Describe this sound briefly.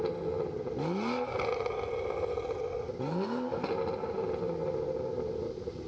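BMW M235i turbocharged straight-six driven hard.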